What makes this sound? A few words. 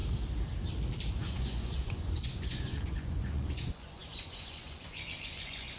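bird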